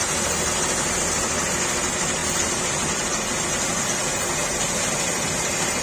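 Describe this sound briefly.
Tractor-mounted combine harvester, a Panesar unit on a New Holland tractor, running while cutting wheat: a steady diesel engine drone under the noise of the threshing machinery.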